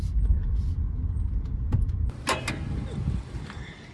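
Cabin sound of a 1999 Honda Civic's four-cylinder engine driving slowly with its headers and catalytic converters stolen, so nothing is bolted to the exhaust ports: a loud, steady low rumble. It cuts off about two seconds in, followed by a single sharp click.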